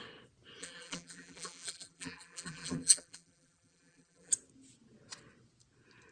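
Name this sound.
pin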